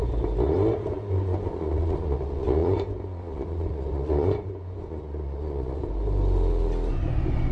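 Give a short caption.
Ford Focus RS Mk3 turbocharged four-cylinder idling on a cold start through a valved Scorpion cat-back exhaust. The note swings repeatedly between louder and quieter as the exhaust valve is opened and closed by remote; the closed valve makes the car much quieter.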